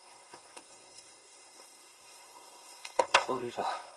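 A few light metallic clicks of hand tools, then a sharp metal clink about three seconds in as a ring spanner is handled at the engine's timing belt end.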